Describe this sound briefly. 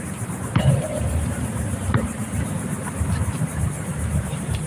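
A basketball bounces on an outdoor concrete court in sharp single thuds at irregular intervals. A steady high insect buzz runs underneath.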